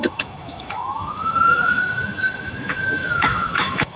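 A faint siren wailing, its tone sliding slowly up and then back down in pitch. Two sharp clicks come near the end.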